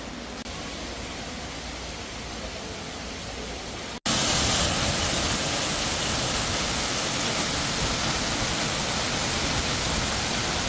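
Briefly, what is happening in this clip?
Indoor artificial waterfall pouring down a rock face: a steady rush of falling water.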